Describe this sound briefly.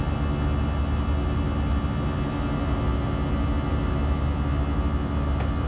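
Cabin noise of an Airbus A320-family airliner climbing under thrust: a steady drone from its CFM56 turbofans and the airflow, with several steady whining tones.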